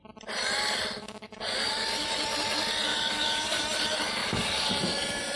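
Small personal bottle blender grinding dry rolled oats into powder: a few clicks, a short first run of the motor about half a second in, then a steady run from about one and a half seconds in.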